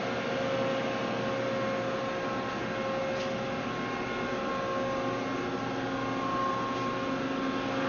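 Powered-up Mori Seiki TL-5A CNC lathe standing at idle: its hydraulic power unit's electric motor and pump run with a steady hum and a few steady whining tones.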